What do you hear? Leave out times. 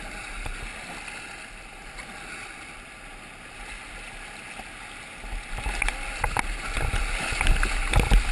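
River water running over rocks around a plastic sit-on-top kayak.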